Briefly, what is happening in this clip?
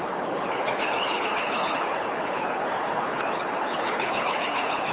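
Steady outdoor background hum with small birds calling over it.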